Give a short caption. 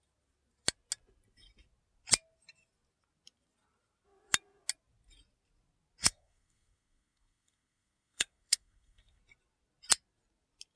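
Medford Slim Midi titanium frame-lock folding knife on bearings, its blade flicked open and closed over and over. The blade makes sharp metallic clicks as it locks up and snaps into the detent.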